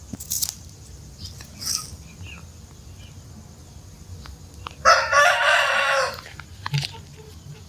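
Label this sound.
rooster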